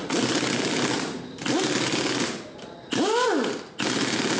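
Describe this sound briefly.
Impact wrench running down the cylinder head nuts of a 70cc motorcycle engine in several short bursts, hammering rapidly, with its motor whine rising and falling in one burst. Lighter clinks of parts being handled come before the first burst.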